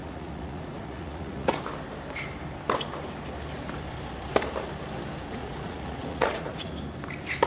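Tennis ball struck back and forth in a baseline rally: about five sharp racket hits, roughly one every one and a half seconds, over a steady low background hum.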